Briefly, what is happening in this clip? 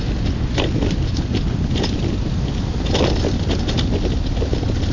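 Wind buffeting the microphone of a GoPro Hero9 mounted on a moving bicycle, a steady low rumble, with frequent small knocks and rattles throughout.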